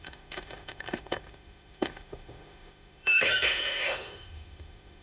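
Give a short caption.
Bar spoon stirring ice in a glass.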